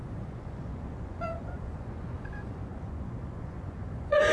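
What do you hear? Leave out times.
A woman crying.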